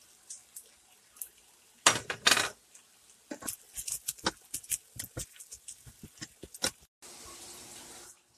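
Utensil scraping and clacking against a metal pan while fried rice is stirred: a quick, uneven run of taps and scrapes lasting a few seconds. Two short, loud bursts of noise come before it, and a steady hiss about a second long comes near the end.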